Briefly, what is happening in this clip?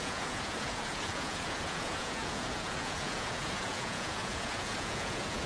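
Heavy hailstorm: hail and rain pelting down in a dense, steady rush of noise.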